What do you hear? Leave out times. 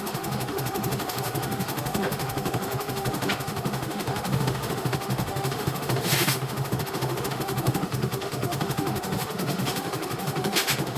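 Elnoss computerized embroidery machine stitching out a design, its needle mechanism and hoop carriage running steadily at speed, with a few sharp clicks along the way.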